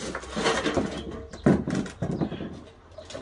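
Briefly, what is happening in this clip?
Irregular knocks and clanks with some longer scraping, noisy stretches, as a steel-framed sand-casting mould is handled and opened after a pour of molten aluminium.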